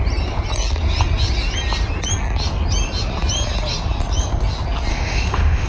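Small birds chirping in a park, many short rising-and-falling high calls repeating several times a second, over a steady low rumble.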